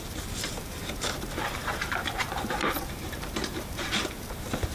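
Cardboard packaging being handled: a cardboard tray scraping and rustling as it slides into its white cardboard box sleeve, with light taps and one sharp knock a little under three seconds in.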